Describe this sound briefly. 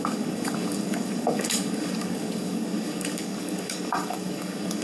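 Wet squelching as a bare hand mixes chicken pieces through a thick cashew, yogurt and cream marinade, heard as a scatter of short sticky clicks and smacks over a low steady hum.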